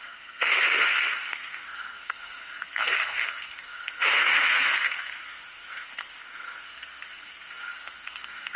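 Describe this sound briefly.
Hooked pike splashing at the water's surface by the bank, in irregular bursts.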